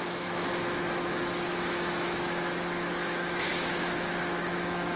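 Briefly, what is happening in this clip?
Loud, steady running noise of a hot-forging production line, with a constant low drone.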